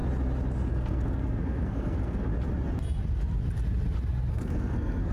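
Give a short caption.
Car cabin noise while driving: a loud, steady low rumble.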